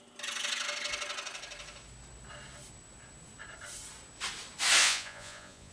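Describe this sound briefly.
Scroll saw cutting a square poplar dowel block: the fast-reciprocating blade makes a dense rasping over the motor's hum.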